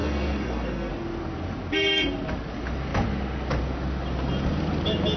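Steady low rumble of SUV engines running, with one short car-horn honk about one and a half seconds in, the loudest sound here. A couple of faint clicks follow.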